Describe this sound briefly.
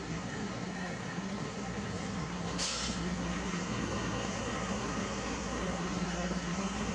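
Mini excavator's diesel engine running steadily under load as it tracks up the ramps onto the truck bed.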